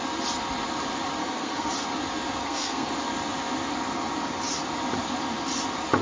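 Tamiya surface primer aerosol can spraying in six short hissing bursts onto small die-cast model car parts, over the steady hum of a fan, with a light knock near the end.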